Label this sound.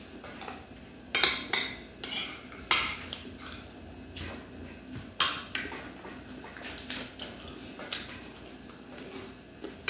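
spoon and bowl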